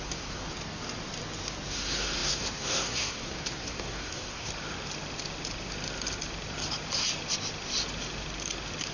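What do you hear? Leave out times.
Small scissors snipping by hand through stamped card, a faint, irregular run of short snips with brief pauses between cuts.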